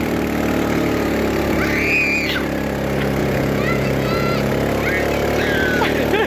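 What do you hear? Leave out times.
ATV (four-wheeler) engine running steadily under load as it tows sleds through snow.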